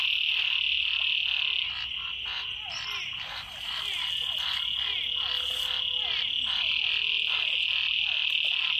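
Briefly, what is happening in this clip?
A chorus of frogs calls from floodwater after heavy rain.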